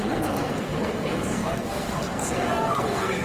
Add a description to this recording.
Giardini at Biennale Venezia, recorded with Zoom H6